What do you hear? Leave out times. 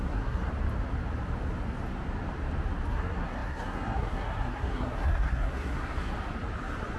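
City street ambience: a steady low rumble of traffic, easing off slightly over the stretch, with voices of passers-by in the background.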